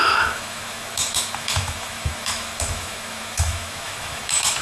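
Scattered clicks of computer keyboard keys and a mouse: a few sharp short taps, some in quick pairs, with soft low thuds between them.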